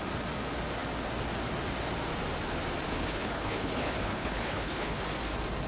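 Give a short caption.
Starship SN10's Raptor rocket engine firing through its landing burn.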